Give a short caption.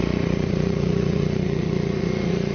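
A tube-frame buggy's engine, uprated to about 67 hp, idling steadily.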